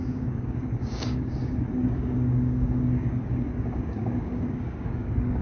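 Steady low hum of a boat motor over a rumble, with one short sharp click about a second in.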